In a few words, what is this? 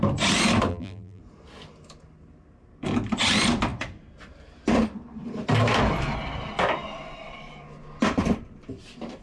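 cordless drill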